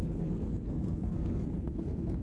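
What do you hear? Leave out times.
Cabin noise of a SpiceJet Boeing 737 accelerating down the runway for takeoff: a loud, steady, deep rumble of the jet engines and rolling wheels heard from inside the cabin.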